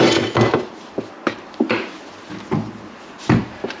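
A string of irregular knocks and clicks as food containers are handled and set down on a kitchen worktop, the loudest knock about three and a half seconds in.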